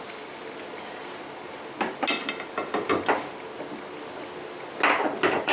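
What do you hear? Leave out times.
Plastic trim piece on a 3rd-gen Camaro's rear hatch opening being pressed and snapped into place by hand.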